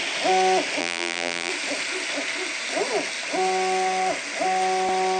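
3D printer at work: its stepper motors whine at a steady pitch during each move, the pitch sliding up as a move starts and down as it stops, with a quick rising-and-falling glide midway on a short move. Under it runs a steady hiss from the cooling fans.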